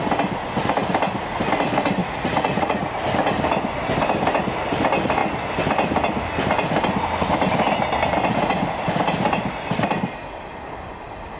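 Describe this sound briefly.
JR Freight container train passing, hauled by an EF66 electric locomotive.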